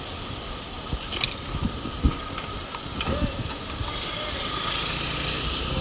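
Wet city street ambience: a steady hiss of traffic on wet cobblestones that grows louder about four seconds in, with scattered low thumps.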